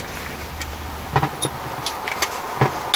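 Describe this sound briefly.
Scattered light clicks and taps of handling.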